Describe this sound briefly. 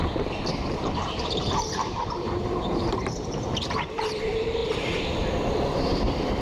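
Indoor rental go-kart driven hard around the track, heard from on board. Its motor pitch rises and falls through the corners, over a steady rumble, with short squeals that fit the tyres sliding in the turns.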